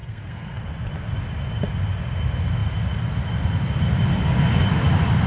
Kastrup, Danmark - Plane taking off
Recorded at "Flyvergrillen" in December 2011 with a Zoom H2.